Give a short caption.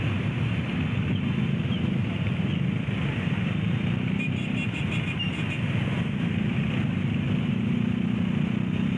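Dense convoy of motorcycles riding slowly, heard from among them: a steady drone of many small engines.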